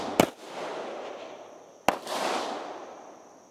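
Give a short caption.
A Campo Giro 1913-16 semi-automatic pistol firing reduced-load 9mm Largo, about ten sharp shots at irregular intervals, some in quick pairs.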